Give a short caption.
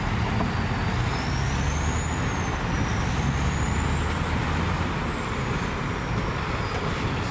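Diesel engines of dump trucks running with a steady low drone as their beds tip out dirt.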